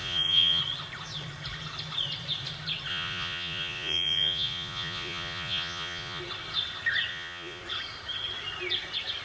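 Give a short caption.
Songbirds chirping and calling.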